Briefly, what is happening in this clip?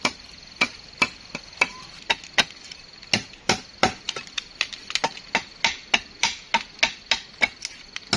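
Machete chopping into a wooden pole, cutting a notch.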